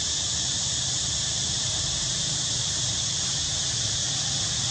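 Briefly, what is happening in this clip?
Steady, high-pitched chorus of insects droning without a break, over a low steady hum.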